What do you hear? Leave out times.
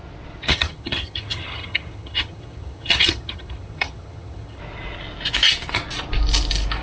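Handling noises: scattered small clicks and crinkling as a strip of red adhesive tape is peeled from its backing and pressed onto a 3D-printed PLA model-plane fuselage.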